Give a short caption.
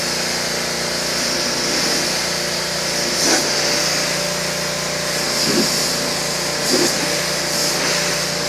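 Pressure washer running steadily: a constant motor hum under the hiss of the high-pressure water jet blasting leaves and grime off pavement.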